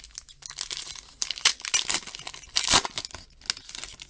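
A foil trading-card pack (2013 Panini Certified) being torn open and crinkled by hand: a string of quick, sharp rips and crackles, loudest about three seconds in.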